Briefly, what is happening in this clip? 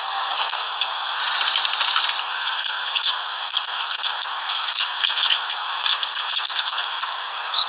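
Great tit bathing in a shallow plastic tub of water.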